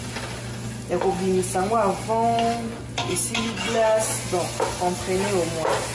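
Chopped cassava leaves (matembele) frying in palm oil in a pot and being stirred with a wooden spatula: a low sizzle with a few sharp knocks of the spatula against the pot. A voice is heard on and off.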